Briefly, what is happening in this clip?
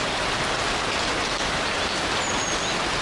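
Steady, even rainfall.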